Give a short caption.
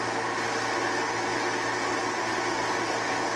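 Small automatic soymilk-making machine running.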